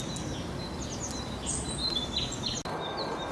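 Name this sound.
songbird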